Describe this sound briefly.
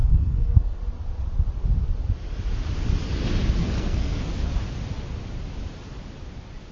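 Ocean surf breaking and washing up on a sandy beach, swelling and falling in surges.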